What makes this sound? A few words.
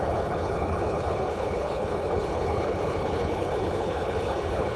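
gas burner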